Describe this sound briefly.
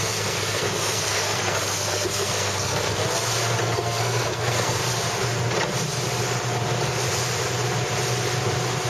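Inflatable motorboat's engine running steadily at speed.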